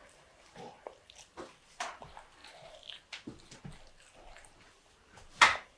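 A toddler biting and chewing a crumpet, with faint wet mouth noises and small clicks, and one sharp click near the end.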